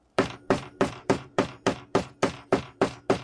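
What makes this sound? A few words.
hammering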